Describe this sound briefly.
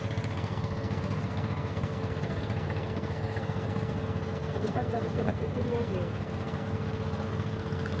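An engine running steadily at an unchanging speed, a constant drone with a steady hum.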